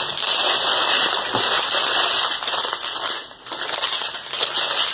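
Small clear plastic packets of diamond painting drills crinkling as they are picked up and handled, in irregular bursts of rustling. The crinkling pauses briefly a little after three seconds in, then goes on more softly.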